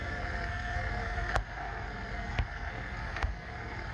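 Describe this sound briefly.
Aerial fireworks going off.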